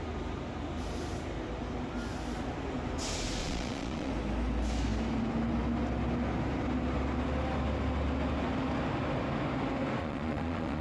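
Intercity coach's diesel engine running with a low rumble that grows louder about three and a half seconds in, with four short hisses of compressed air from its air brakes in the first half. The sound breaks off abruptly near the end.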